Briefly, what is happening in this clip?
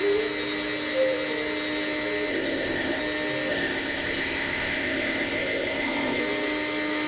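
CNC router spindle running steadily with a constant whine while a 0.5 mm conical bit carves birch plywood. Over it.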